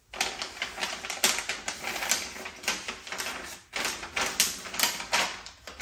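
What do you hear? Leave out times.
Gift wrapping paper being handled by hand: crisp crinkling and crackling in long spells of dense small clicks, broken by short pauses.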